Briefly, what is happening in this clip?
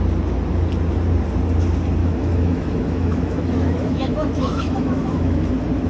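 Outdoor night ambience on a walk: a steady low hum and rumble with faint distant voices.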